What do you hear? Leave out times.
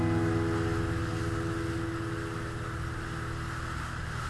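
Motorboat under way.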